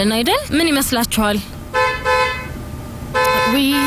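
Speech, then a steady pitched tone like a horn or buzzer sounds twice: first for about half a second, then again about a second later for over a second, with a voice over its start.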